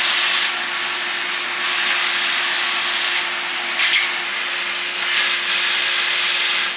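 Laguna SmartShop Fiber Laser FC cutting sheet metal: a steady hiss from the cutting head, with a steady hum under it.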